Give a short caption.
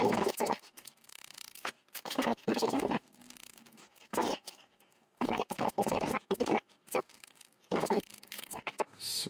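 A screwdriver working screws out of a printer's carriage assembly, a metal bracket with plastic parts and a small motor, as it is handled: several short bursts of scraping and rattling.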